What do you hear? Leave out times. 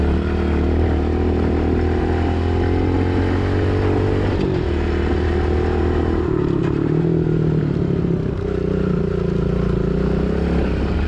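Pit bike engine being ridden, its pitch climbing and dropping again and again as the throttle is opened and closed.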